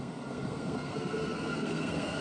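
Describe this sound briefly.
Thameslink Class 700 Desiro City electric multiple units moving through the platform: a rumble of wheels on rail with a thin electric whine from the traction motors that rises slightly in pitch.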